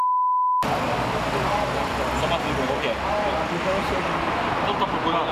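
A steady single-pitch censor bleep blanks out a spoken full name and cuts off about half a second in. Men's voices follow over street traffic noise.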